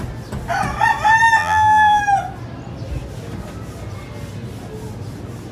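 A rooster crowing once: a call of about two seconds that breaks up at the start and ends in a long held note.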